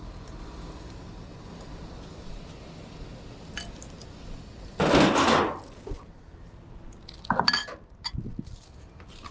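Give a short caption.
Bowls and utensils clinking while a bowl of noodle soup is made up.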